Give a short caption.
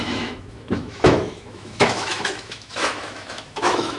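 Wooden drawer in a chest of drawers pulled open and rummaged through.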